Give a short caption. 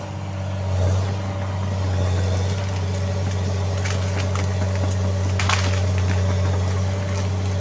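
John Deere 750J-II crawler dozer's diesel engine running steadily as it works.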